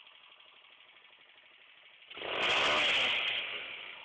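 Small ATV engine running steadily, then revved hard a little over two seconds in: a loud, rasping surge lasting about a second that dies back down near the end.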